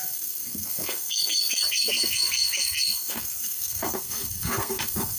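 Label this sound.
bird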